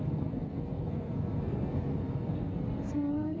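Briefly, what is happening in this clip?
Steady jet airliner cabin noise, the engines and rushing air heard through the fuselage.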